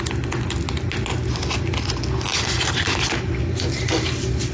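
Clear plastic zipper pouch of a cash envelope binder being unzipped and handled: a run of soft plastic crinkles and small zipper clicks, the loudest about halfway through.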